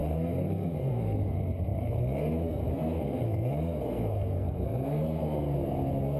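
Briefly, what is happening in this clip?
Polaris snowmobile engine revving up and falling back again and again as the throttle is worked, the sled under load breaking a new trail through deep untracked snow.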